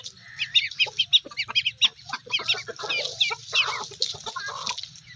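Flock of young chicks peeping rapidly and continuously, with adult hens clucking among them, the clucking strongest about two and a half to four seconds in.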